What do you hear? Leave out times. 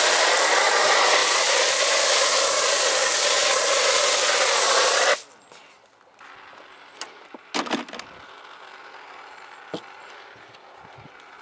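Pressure washer spraying onto the car's bodywork.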